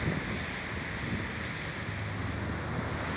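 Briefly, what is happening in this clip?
Wind buffeting the microphone over a steady low hum of distant city traffic.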